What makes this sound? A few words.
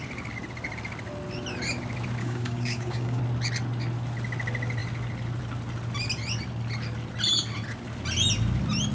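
lorikeet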